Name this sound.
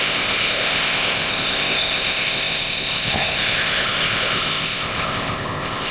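dental suction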